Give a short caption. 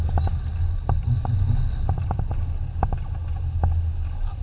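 Wind rumbling on the microphone and water rushing past the hull of a sailing yacht moving through choppy sea, with many short clicks and knocks scattered throughout.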